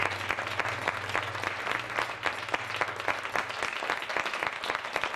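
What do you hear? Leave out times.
Theatre audience applauding steadily.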